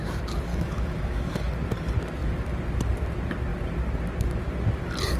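Close handling noise: plush toys rustling and rubbing against the phone over a steady low rumble, with a few soft knocks and a brief brighter rustle near the end.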